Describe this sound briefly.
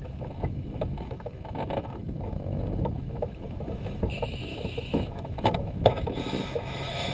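Wind and water noise around a small open fishing boat on the bay, with brief louder rustling spells and several sharp knocks.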